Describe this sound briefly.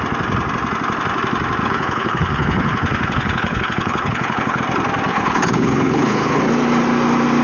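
Woodland Mills portable bandsaw sawmill's gas engine running roughly at low speed.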